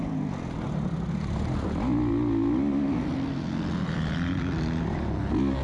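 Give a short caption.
2020 Kawasaki KX450's four-stroke single-cylinder engine with a Pro Circuit slip-on exhaust, heard up close from on board, revving hard and backing off again and again under race load, its pitch rising and falling with each burst of throttle.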